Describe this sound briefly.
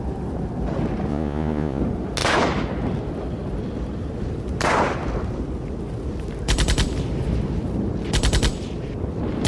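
Blank-firing mock battle.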